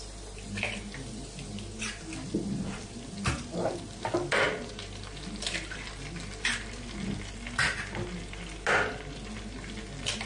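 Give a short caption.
Butter sizzling steadily in a hot nonstick frying pan as three eggs are cracked and dropped in, with repeated sharp clicks and taps of the eggshells breaking over the pan.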